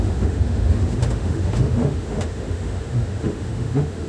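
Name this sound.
rain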